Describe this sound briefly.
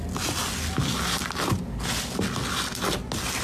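Hands pressing and squeezing foamy slime in a plastic tub: a dense, continuous crackling of tiny bubbles popping.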